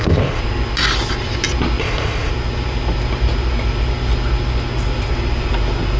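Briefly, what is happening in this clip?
Spoon and fork clinking and scraping against ceramic plates.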